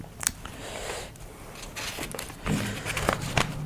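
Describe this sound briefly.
Sheet of paper being handled and turned over, rustling and crinkling, with scattered small clicks.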